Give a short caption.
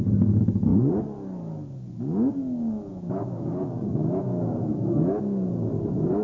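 Turismo Carretera race car engines being revved with repeated throttle blips.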